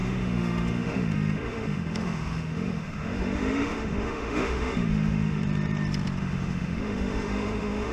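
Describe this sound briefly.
Honda CRF250R dirt bike's single-cylinder four-stroke engine, heard from the bike itself, revving up and dropping back again and again as it is ridden over rough ground.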